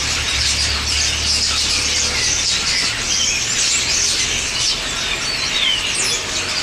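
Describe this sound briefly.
Continuous dense chatter of many short calls and whistles from a flock of starlings in a murmuration.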